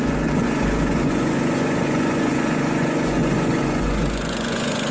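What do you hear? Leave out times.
Long-tail boat's engine running steadily under way, with a broad rush of wind and water over it.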